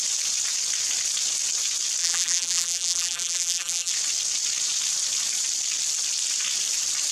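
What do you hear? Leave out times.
Steady rain: an even, high hiss of falling water with a fine patter of drops, unchanging throughout.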